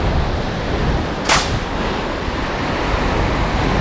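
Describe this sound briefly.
Surf breaking on a beach, with wind buffeting the microphone.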